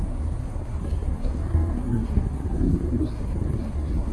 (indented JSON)
{
  "title": "和美山步道, Xindian Dist., New Taipei City - In the woods",
  "date": "2015-07-28 15:27:00",
  "description": "In the woods, Sound of thunder, traffic sound",
  "latitude": "24.96",
  "longitude": "121.53",
  "altitude": "32",
  "timezone": "Asia/Taipei"
}